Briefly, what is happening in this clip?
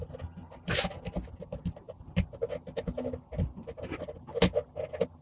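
Woodworking clamps being worked on a glued wooden box: small clicks and scrapes as a clamp handle is turned and set.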